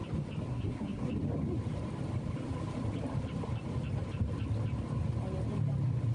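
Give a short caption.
Small engine running steadily with a low, even hum, the motor of a water pump at a rice paddy.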